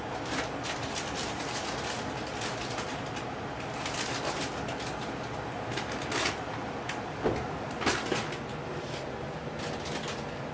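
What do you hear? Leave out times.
Scattered light clicks, taps and rustling over a steady room hum.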